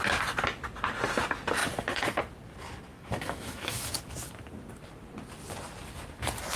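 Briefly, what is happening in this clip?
Vintage paper and fabric pages of a handmade junk journal being turned and handled, rustling and crinkling irregularly, some handlings louder than others, with quieter gaps between them.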